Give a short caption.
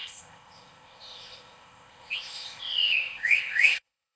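A string of different bird calls, one clip after another: calls that curve in pitch, a fast run of high repeated chirps.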